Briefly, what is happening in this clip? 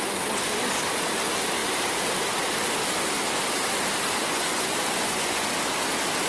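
Fast mountain stream rushing over rocks and small cascades, a loud, steady roar of water.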